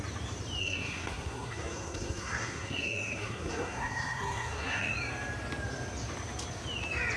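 Birds calling in a garden: a short falling whistled note repeated every second or two, with a crow cawing now and then, over a steady high-pitched insect drone.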